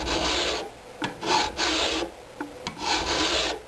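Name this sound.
file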